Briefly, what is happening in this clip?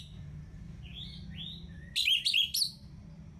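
Orange-headed thrush singing in loud phrases of rapid, repeated high notes.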